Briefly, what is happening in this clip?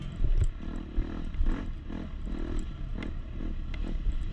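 250 SX dirt bike engine revving up and down as it is ridden hard over rough ground, with frequent clatter and knocks from the bike.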